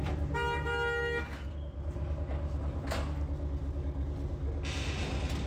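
A car horn honks twice in quick succession about half a second in, over the steady low rumble of car engines running.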